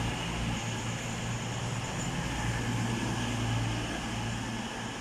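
Pair of Class 220 Voyager diesel-electric trains moving slowly along the platform, their underfloor diesel engines giving a steady low hum.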